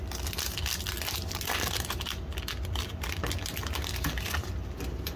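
Crinkling and tearing of a trading-card pack's foil wrapper as it is opened by hand, a dense run of crackles, loudest about one and a half seconds in.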